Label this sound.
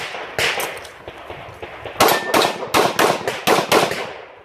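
pistol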